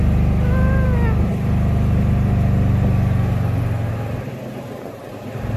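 Small gas golf cart engine running steadily as the cart drives along, the engine sound dying away about three and a half seconds in. A short rising-and-falling tone sounds about half a second in.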